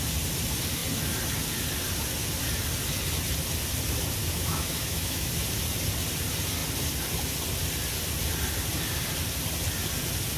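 Steady background hiss over a low rumble, with faint distant voices.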